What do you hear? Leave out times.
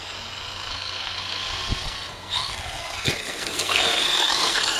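Electric motor whine of a Traxxas Stampede 4x4 RC truck, running a Turnigy 3665 brushless motor on a 3S LiPo, as it drives over snow.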